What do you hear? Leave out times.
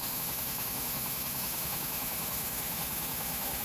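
Engine-driven homemade bandsaw mill running steadily while its band blade cuts through a teak log.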